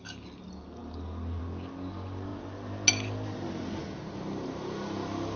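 Metal spoon clinking against a ceramic bowl while stirring mayonnaise-dressed macaroni salad: a few small clicks at the start and one sharp, ringing clink about two and a half seconds in.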